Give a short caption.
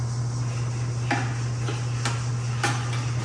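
Scattered metal clinks and knocks as a manual lever tubing bender and a 1¾-inch steel tube are handled and worked, over a steady low hum.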